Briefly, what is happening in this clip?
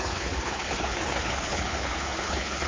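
Storm water pouring down like a waterfall and splashing onto pavement: a loud, steady rushing noise with a deep rumble.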